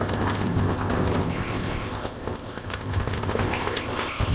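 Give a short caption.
Wind rushing over a body-mounted action camera's microphone as a mountain bike descends a dirt singletrack at speed, mixed with the tyres rolling on dirt and short clicks and clatter from the bike.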